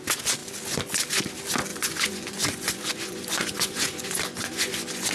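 Tarot cards being shuffled and handled: a quiet run of irregular snaps and ticks, a few a second.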